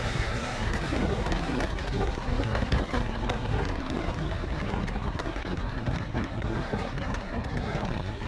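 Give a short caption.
BMW K1200R Sport's inline-four engine running steadily at low revs on a light cruise, with heavy wind rush over the bike-mounted microphone.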